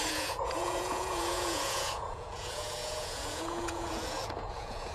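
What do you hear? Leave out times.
Electric motors of a scale RC Volvo EC160E excavator whining in short runs as the boom, arm and bucket move. Each run rises in pitch, holds and falls away. Under the whines is a gritty gear buzz that starts and stops sharply with each movement.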